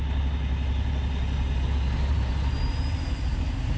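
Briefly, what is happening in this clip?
Semi truck's diesel engine running at low speed, heard from inside the cab, as a steady low rumble.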